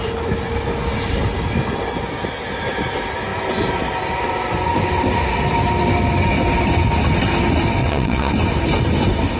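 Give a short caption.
Train of double-deck Vivalto passenger coaches rolling past, its wheels clicking rapidly over the rail joints.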